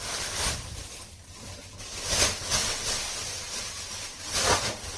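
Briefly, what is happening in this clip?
A thin plastic bag rustling and crinkling in uneven swells as it is handled. A brief moment of silence comes first.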